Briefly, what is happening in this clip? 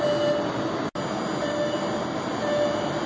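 Steady running noise of a new MBTA Red Line 1900-series subway train standing at the platform with its doors open.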